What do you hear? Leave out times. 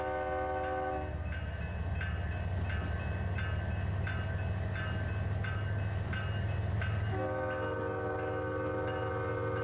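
Canadian Pacific GE ES44AC diesel locomotive sounding its multi-chime air horn in the grade-crossing pattern: long, long, short, long, the last blast held on. Beneath the horn, its diesel engine runs with a steady low drone as it passes close by.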